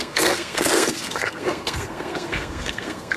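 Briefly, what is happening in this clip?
Lobster shell being cracked and pulled apart by hands in plastic gloves, giving irregular sharp cracks and crunches, some in quick clusters.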